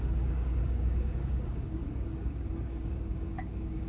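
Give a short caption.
Bus running on the road, heard from inside the cabin.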